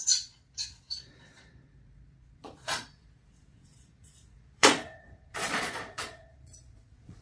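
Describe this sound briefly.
Irregular light metal clinks and knocks, with a few louder clatters, as the sheet-metal ventilator hood and its top nut come off a vintage Sears single-mantle gas lantern and its glass globe is lifted free.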